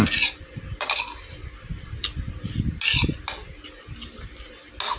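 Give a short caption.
Metal spoon clinking and scraping against a bowl in irregular strokes as it is scraped clean, with low thumps between.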